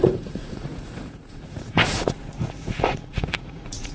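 A sharp thump about two seconds in, with several lighter knocks and taps before and after it.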